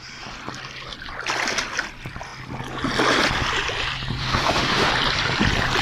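Seawater sloshing and splashing close to the microphone, which is held just above the surface in shallow water. Faint at first, the splashing grows much louder about two and a half seconds in.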